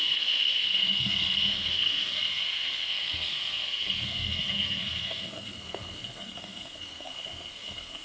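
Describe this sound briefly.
Underwater sound of a scuba dive.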